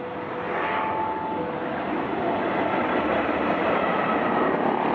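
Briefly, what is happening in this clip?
Level-crossing warning alarm sounding a repeating high-low two-tone pattern while a passenger train passes close by.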